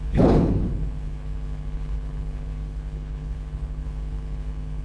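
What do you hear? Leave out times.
Steady electrical mains hum.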